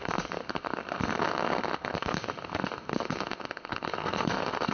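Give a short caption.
Aerial fireworks display.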